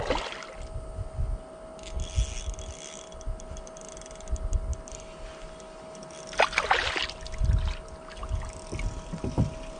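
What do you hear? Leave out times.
Water lapping and splashing against a kayak's hull over a gusting low rumble of wind on the microphone.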